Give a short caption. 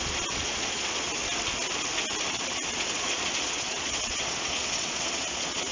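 Heavy rain pouring steadily onto a wet stone-paved street, an even hiss with no let-up.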